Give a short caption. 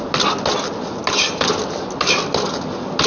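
Punches landing on a hanging heavy punching bag.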